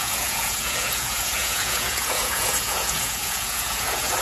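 Kitchen sink's pull-down faucet sprayer running a steady stream of water onto cooked spaghetti in a colander, the water splashing through the pasta into the sink.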